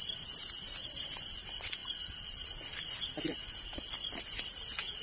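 Night insects, crickets, keeping up a steady high-pitched chirring chorus, with a few faint ticks and a faint short low sound about three seconds in.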